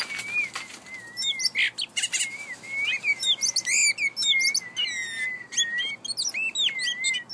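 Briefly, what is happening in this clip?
Oriental magpie-robin calling almost without pause: a wavering twitter under a rapid stream of sharp, high chirps.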